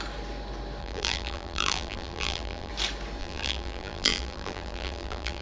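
Eating sounds at a meal: a series of short crisp crunches and clicks, about every half second, from bites and chewing of raw mini sweet pepper, mixed with spoon clinks on plates.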